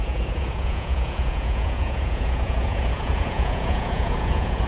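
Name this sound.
truck engine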